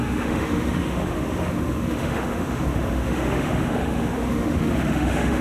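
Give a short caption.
A small coastal cargo ship's diesel engine is heard across the water as a steady low hum, with wind on the microphone and the wash of waves.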